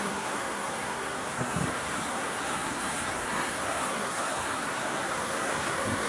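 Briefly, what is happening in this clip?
Steady city street traffic noise, with a vehicle engine running at low speed.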